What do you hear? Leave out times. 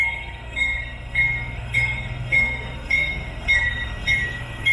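GE 44-ton center-cab diesel locomotive running slowly close by, its engines a steady low rumble.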